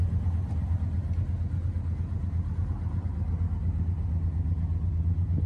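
Dodge Dart's 273 V8 idling steadily: a low, even drone.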